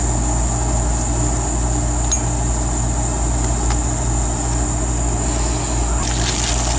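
Steady low hum with a thin, faint high whine over it, and a single faint click about two seconds in.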